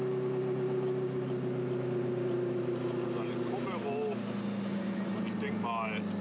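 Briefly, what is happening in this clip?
Goggomobil's air-cooled two-stroke twin engine heard from inside the small car.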